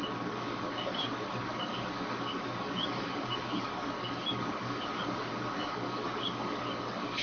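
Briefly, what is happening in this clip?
Nearly silent.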